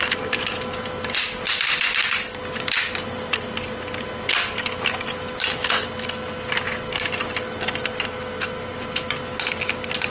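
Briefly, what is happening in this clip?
Parts of a Transformers Sixshot toy clicking and snapping as it is transformed by hand: scattered sharp clicks.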